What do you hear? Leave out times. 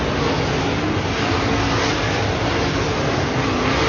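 Several dirt-track race cars running laps together, their engines droning with pitch rising and falling as they go around the track.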